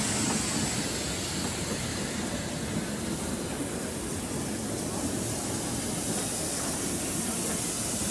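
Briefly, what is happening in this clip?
Steam-hauled train of vintage passenger coaches and a class 52 steam locomotive rolling past close by: a steady rumble of wheels with clicks over the rail joints and a hiss of steam.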